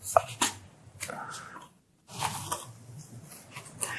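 Gloved fingers poking the perforated tabs out of thin card packaging: quiet rustling and scraping of card with a few small clicks, stopping briefly about two seconds in.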